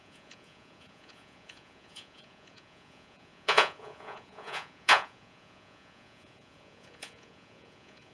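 Light metallic ticks and scrapes of hand-tool work on motorcycle engine fittings. A short metal clatter comes near four seconds in, then a single sharp clink about a second later.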